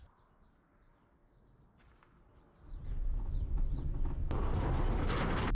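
Birds chirping faintly over a quiet rural background. About three seconds in, a loud steady low rumble of a camper van on the move takes over, heard from inside the cab, with a rushing hiss over it for about a second near the end.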